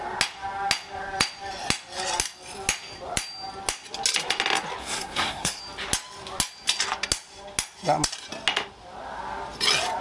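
Hand hammer forging a leaf-spring steel knife blade on a small steel anvil: steady blows about two a second, each ringing briefly. The hammering stops about eight and a half seconds in.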